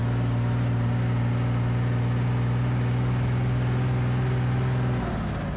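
Loaded truck's engine heard from inside the cab, running at a steady pitch under load. Near the end its pitch falls and settles lower as the revs drop.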